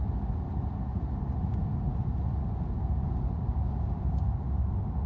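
Steady low rumble inside the cabin of a 2013 Dodge Dart with its 1.4-litre turbo four-cylinder engine running.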